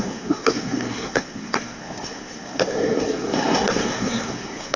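A series of sharp clicks, six of them, mostly about a second apart, over faint room noise.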